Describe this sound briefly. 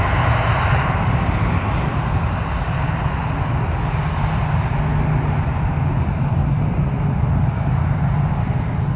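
Jet airliner engines running with a steady roar.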